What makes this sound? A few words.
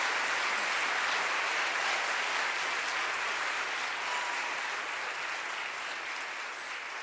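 applause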